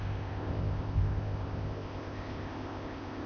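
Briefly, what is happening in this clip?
Road traffic on a busy city street.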